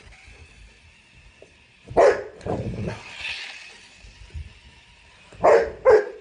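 A large dog barking in excited play at a toy car: a couple of sharp barks about two seconds in, then a quick burst of barks near the end.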